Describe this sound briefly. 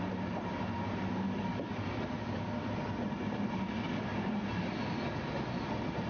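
Passenger coaches rolling past on the rails, wheels clattering over the track.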